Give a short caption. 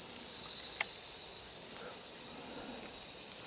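Night insects trilling in one continuous high-pitched tone.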